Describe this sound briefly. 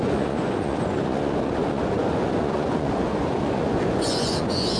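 Fast river water rushing steadily over choppy riffles.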